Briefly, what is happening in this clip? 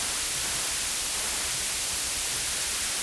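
Hydrogen-oxygen (HHO) torch flame hissing steadily as it engraves concrete: a loud, even, high-pitched hiss with no breaks.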